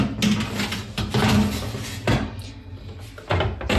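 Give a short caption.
Knocks and clatter as a tray of foil cake cups is slid onto a rack of an electric oven.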